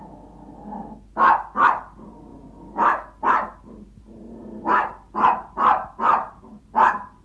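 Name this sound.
dog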